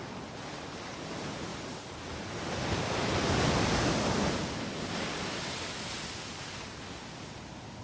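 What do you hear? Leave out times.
Strong wind blowing in gusts.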